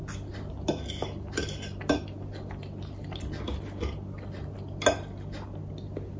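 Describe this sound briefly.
Metal knife and fork clinking and scraping on a plate as food is cut and eaten, about seven sharp clinks spread through, with soft chewing between.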